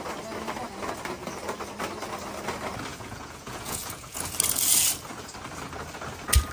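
Green cardamom pods poured into a brass mortar, a short rattling rush about three and a half seconds in. Near the end a pestle starts pounding the pods in the mortar, about three strikes a second.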